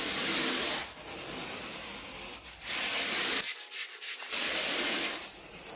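Carpet rake dragged across berber carpet in long, scratchy strokes, about four of them, with a brief silent break about three and a half seconds in.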